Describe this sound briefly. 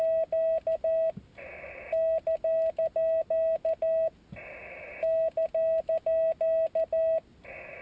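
Morse code sent with a paddle on a Yaesu FT-817D transceiver: a steady single tone, roughly 600 Hz, keyed on and off in quick dots and dashes, with brief hiss from the receiver in the longer pauses.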